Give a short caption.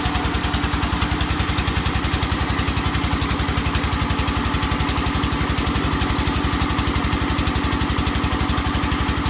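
Engine of a small sawmill running steadily, with a fast, even beat.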